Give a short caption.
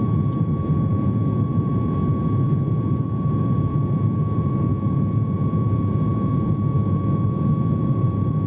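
Jet airliner's engines heard from inside the cabin: a loud, steady rumble of engine and air noise with a steady high whine on top.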